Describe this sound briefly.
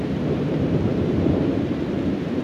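Thunder rumbling over steady rain.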